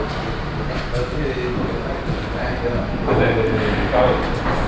新北市政府, New Taipei City, Taiwan - Exhibition site construction
Exhibition site construction